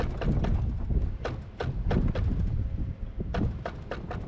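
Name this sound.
clicking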